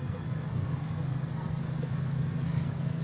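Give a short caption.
A steady low hum, like a motor running.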